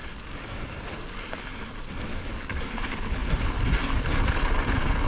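Wind rumbling over a GoPro's microphone while a mountain bike rides down a dirt trail, with the tyres hissing over dirt and gravel and a few small clicks and rattles. The rush grows louder from about two and a half seconds in.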